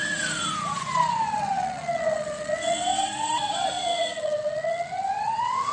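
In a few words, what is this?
siren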